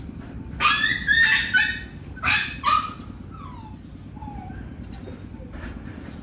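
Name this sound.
animal call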